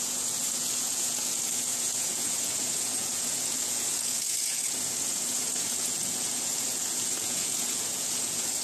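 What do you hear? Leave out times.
A pan of green beans, soy mince and onion frying with a steady sizzle.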